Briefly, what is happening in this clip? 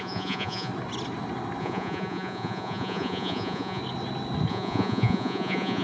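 Small birds chirping in short quick runs over a steady low background rumble.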